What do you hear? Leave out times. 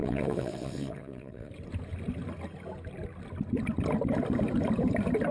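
Underwater sound inside a GoPro camera housing: a low, crackling water noise.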